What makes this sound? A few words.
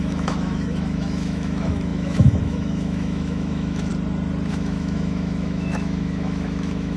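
applause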